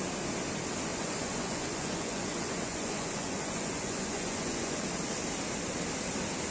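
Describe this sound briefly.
A large, swollen, silt-laden river in spate rushing through rapids: a loud, steady wash of turbulent water.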